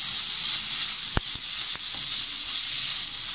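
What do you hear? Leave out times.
Shredded chicken frying in oil in a non-stick pan, a steady sizzle, while a wooden spatula stirs pizza sauce through it with scraping sounds.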